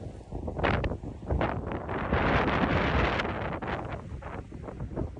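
Wind buffeting the microphone of an outdoor video clip, a rough, rumbling rush that swells louder about halfway through.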